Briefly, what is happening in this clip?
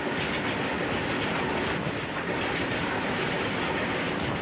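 Freight train.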